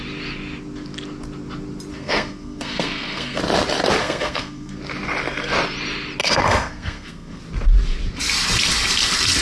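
Serrated bread knife sawing through a toasted bagel's crisp crust on a wooden cutting board, a run of short crackling strokes. A loud knock comes about six and a half seconds in, and near the end a kitchen faucet runs into a steel sink.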